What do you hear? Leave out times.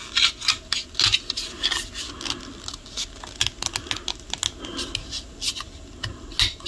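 Hard plastic parts being handled and prised at, with a security camera's mounting base being worked off. It makes irregular light crinkles and scattered sharp clicks.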